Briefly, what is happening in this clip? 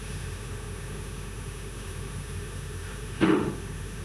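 Hands pressing and patting a soft mashed-potato tikki patty into shape, against a steady low hum.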